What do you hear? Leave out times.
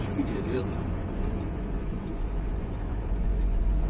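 Vehicle engine heard from inside the cab, running with a steady, loud hum while climbing a steep street.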